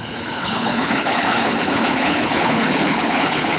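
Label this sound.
electric train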